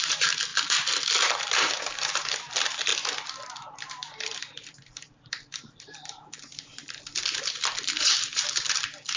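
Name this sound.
foil wrapper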